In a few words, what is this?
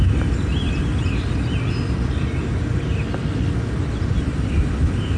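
wind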